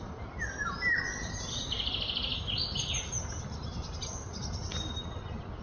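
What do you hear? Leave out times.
Birds chirping and calling: scattered high chirps and a few short falling notes.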